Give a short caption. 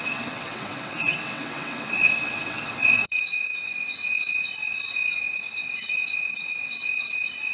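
Metal lathe cutting a thin metal ring held in soft chuck jaws.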